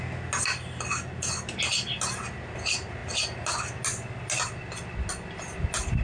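Cutlery clinking and scraping against a small ceramic bowl while eating: about fifteen quick, irregular clinks.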